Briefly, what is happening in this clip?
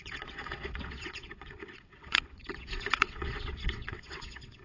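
Common redpolls flocking at a wooden platform feeder of sunflower seed, with frequent clicks and knocks of birds landing and pecking and wings fluttering close to the microphone, over gusting wind rumble on the mic.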